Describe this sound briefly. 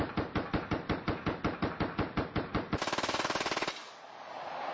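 Fully automatic Glock 17 pistol firing incendiary rounds.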